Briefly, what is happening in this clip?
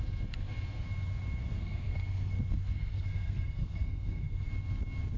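Diesel freight locomotive approaching and running: a deep steady rumble, with a faint steady high whine over it.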